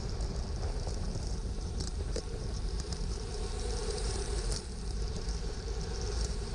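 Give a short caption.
Steady, loud wind rush and road noise on a bike-mounted action camera's microphone as a road bicycle rides at race speed in a pack of cyclists.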